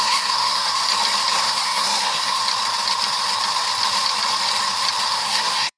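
Horizontal metal-cutting power saw sawing steadily through a 25 mm steel axle shaft, a continuous grinding, rasping cut that stops abruptly near the end.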